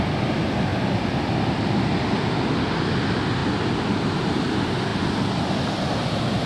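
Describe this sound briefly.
A large waterfall in full flow, a steady, unbroken rush of heavy water plunging over a rock ledge into the gorge.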